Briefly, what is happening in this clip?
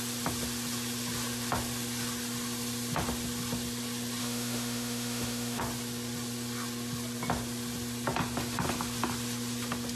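Chicken sizzling as it fries in a skillet.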